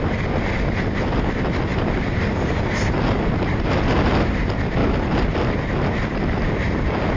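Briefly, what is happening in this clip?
Passenger train running at speed, heard from on board, with heavy wind buffeting the microphone.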